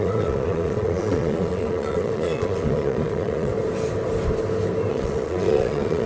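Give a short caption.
Steady mechanical hum over a low rumble.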